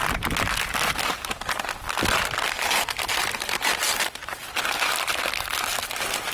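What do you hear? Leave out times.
Brown paper bag crinkling and rustling as hands fumble to pull it open, a continuous run of irregular crackles.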